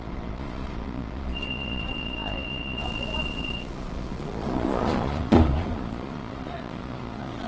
South Woodford, London, UK - Central Line - South Woodford station to Woodford station.
Central Line underground train (tube train) travelling between South Woodford station and Woodford station. Driver announcements etc.